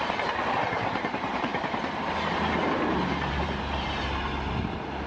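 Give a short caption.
Passenger express train coaches rushing past at about 110 km/h: a loud, steady noise of wheels running on the rails.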